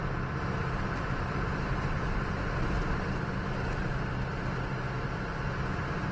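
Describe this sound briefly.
Old truck cruising at about 85–90 km/h, heard from inside the cab through the dash cam's microphone: a steady low engine drone with tyre and road noise.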